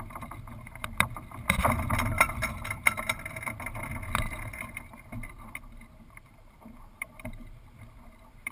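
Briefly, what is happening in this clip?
Wind and rigging noise of a small sailboat under sail, picked up by a camera mounted on the mast: a steady muffled rush with scattered light knocks.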